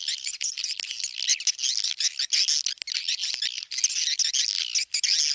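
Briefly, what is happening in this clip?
Recorded swiftlet lure call: a dense, continuous chatter of high twittering chirps from edible-nest swiftlets, played to draw the birds into a swiftlet house. It is broken by many brief gaps.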